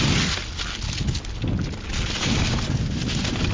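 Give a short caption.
Wind buffeting the microphone over the noise of a 2020 Specialized Pitch mountain bike rolling fast downhill on a dirt trail covered in dry leaves: tyres crunching over leaves and dirt, and the bike knocking and rattling over bumps.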